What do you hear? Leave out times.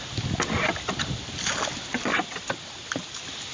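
Small wooden boat on the water.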